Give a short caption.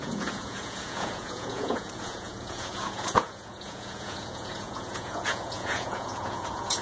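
Steady rush of running water at an outdoor fish-cleaning table, broken by a few sharp knocks and clicks.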